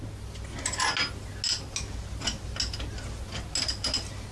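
Steel spanner clicking and clinking on the nuts of a lathe's top slide as it is unbolted: a string of sharp metallic clicks in irregular clusters, with the loudest ones near the end.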